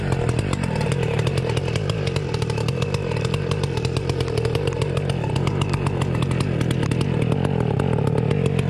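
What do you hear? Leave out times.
A two-stroke chainsaw engine runs steadily, its exhaust piped into a rat burrow to smoke the rats out. The engine pitch sags and recovers a few times.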